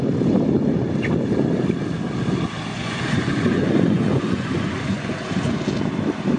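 ICP Savannah S light aircraft's propeller engine running as it rolls past on the runway, growing louder about halfway through as it passes closest, under heavy wind buffeting on the microphone.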